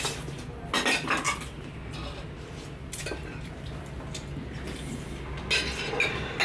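Metal spoons clinking against ceramic bowls and plates during a meal, in scattered sharp clinks with a cluster near the end.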